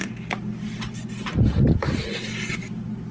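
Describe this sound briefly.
Small sharp clicks and rubbing of plastic LEGO pieces being handled as an eyeball piece is pressed onto a brick model.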